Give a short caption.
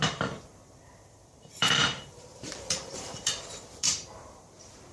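About seven irregular clanks of steel on steel at a blacksmith's anvil, from the forging hammer, tongs and a blade forged from chainsaw chain, as the last blows are struck and the tools are handled.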